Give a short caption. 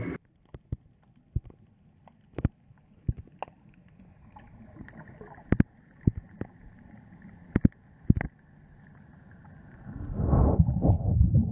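Underwater camera audio: water rushing and gurgling around the camera as the snorkeler swims.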